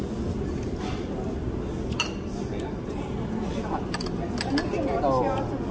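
Spoons and ceramic dishes clinking a few times, mostly in the second half, over a steady low hum of restaurant background noise, with faint voices near the end.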